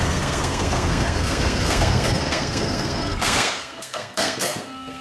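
Railway rolling noise from the marshalling yard, an even rumble with a faint high squeal running through it. About three seconds in it cuts off to a quieter signal-box room, where a hand-worked mechanical lever frame gives several sharp clacks as its levers are thrown.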